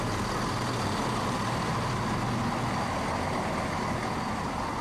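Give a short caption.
Train's engine running steadily.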